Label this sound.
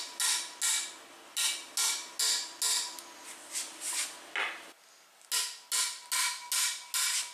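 hand tool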